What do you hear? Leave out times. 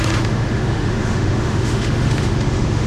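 Plastic snack and noodle packaging crinkling and rustling in short bursts as a cashier handles the items at a checkout, over a steady low hum.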